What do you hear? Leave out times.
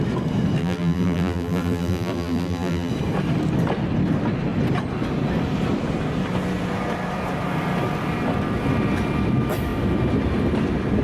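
Passenger coaches rolling slowly past close by on jointed track.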